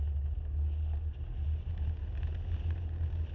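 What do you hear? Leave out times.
ATV engine running steadily while riding a dirt trail, picked up by a camera mounted on the machine, so a heavy low rumble of engine and vibration dominates, with a faint engine note wavering slightly above it.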